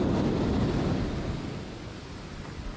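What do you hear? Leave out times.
Ocean surf breaking and washing up the beach, with wind buffeting the microphone.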